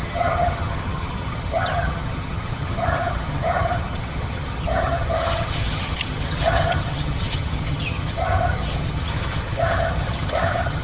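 An animal calling repeatedly: short calls, steady in pitch, coming singly or in pairs about every second and a half.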